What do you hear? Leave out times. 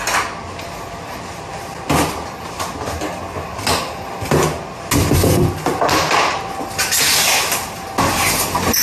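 Large cardboard air-conditioner box being handled and opened.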